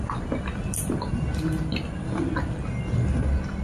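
Close mouth sounds of someone eating satay: chewing, with small wet clicks and one sharper click about half a second in.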